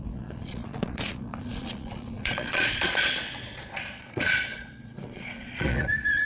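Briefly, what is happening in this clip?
Clicks and knocks of a window's block-and-tackle balance and its plastic shoe being handled and fitted in the metal jamb channel.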